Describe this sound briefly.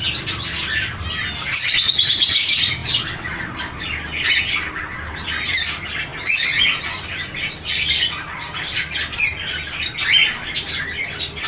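Fischer's lovebirds chattering.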